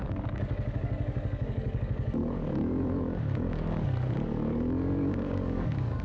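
Dirt bike engine running at low revs with a fast, even pulse, then revving up and down from about two and a half seconds in.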